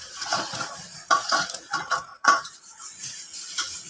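Steel plate clinking and knocking against the rim of a cooking pot as fried pakoras are pushed off it into thick kadhi: a string of irregular metallic clinks, most of them in the first three seconds.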